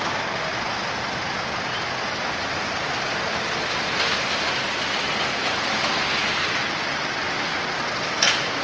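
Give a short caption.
Steady road traffic noise from a busy highway.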